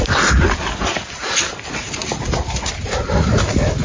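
Dogs moving over grass close by: faint rustling with a couple of soft thumps early on and one short tick about one and a half seconds in.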